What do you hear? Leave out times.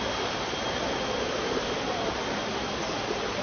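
Steady outdoor background noise, an even hiss, with faint voices of people in the distance and a thin, high, steady tone above it.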